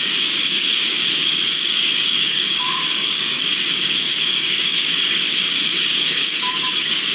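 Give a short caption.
Night chorus of insects and frogs.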